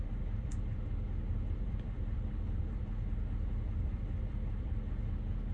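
Duramax L5P turbodiesel V8 idling steadily, a low rumble heard from inside the truck's cab, with a faint click about half a second in.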